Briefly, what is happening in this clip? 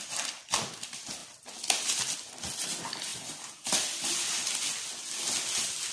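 Plastic film being peeled off a cardboard box and crumpled by hand.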